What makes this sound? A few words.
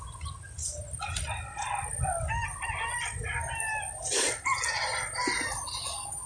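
rooster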